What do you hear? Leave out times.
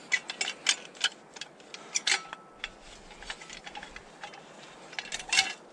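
A hand digging tool striking and scraping into hard, stony ground.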